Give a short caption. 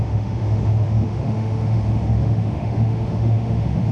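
Jet boat engine running steadily over water and wind noise.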